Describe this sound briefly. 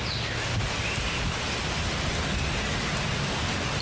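Steady outdoor background hiss with faint bird chirps here and there, and three soft low thumps.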